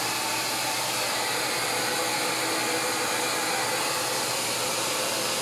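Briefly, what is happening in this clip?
Shaper Origin handheld CNC router with its spindle running, a steady whirring hiss that holds an even level throughout, during a pocketing cut.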